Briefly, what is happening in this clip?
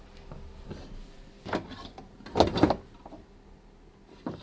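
Scattered knocks, clunks and rustles of hands working in wooden cabinetry and handling wiring.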